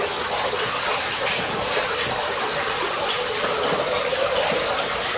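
Running water splashing steadily, with a few faint clicks.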